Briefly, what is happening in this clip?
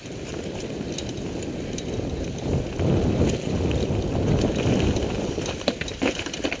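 Mountain bike being ridden over dry dirt and fallen leaves on forest singletrack: a rough, steady rush of tyre noise and wind on the microphone.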